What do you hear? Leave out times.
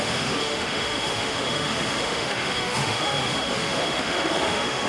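Victoria and Alexandra twin tandem compound horizontal steam mill engine running steadily: a continuous mechanical rumble and hiss from its turning rope flywheel, piston rods and crossheads, with a thin steady high tone over it.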